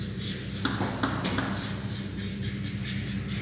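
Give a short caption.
Chalk writing on a chalkboard: faint scratching strokes and light taps as words are written out.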